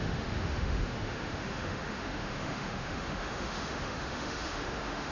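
Surf washing on a beach: a steady rushing noise, with wind buffeting the microphone as a low rumble during about the first second.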